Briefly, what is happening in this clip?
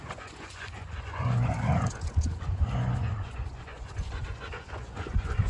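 Shepsky puppies playing.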